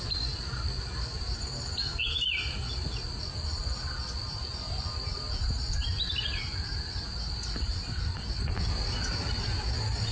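Insects trilling steadily at a high pitch, with a bird giving short chirping calls a few times, loudest about two seconds in.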